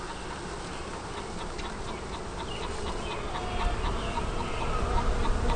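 Honeybee swarm buzzing around an opened hive as the cover carrying the cluster is lifted; the buzzing gets louder about halfway through.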